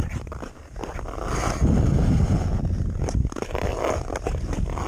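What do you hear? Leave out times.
Yamaha Kodiak 450 ATV's single-cylinder four-stroke engine running as it rides over ice, revving up and dropping back several times.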